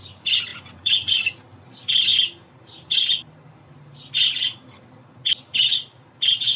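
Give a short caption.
Budgerigars chattering.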